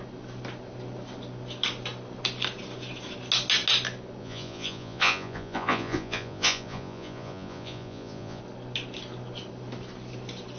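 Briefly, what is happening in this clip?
Large plastic building blocks clicking and knocking together as they are handled and pressed into place by hand: irregular clusters of sharp clicks with pauses between.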